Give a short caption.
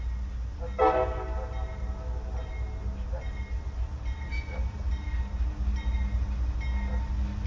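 Diesel-hauled CSX work train passing close by.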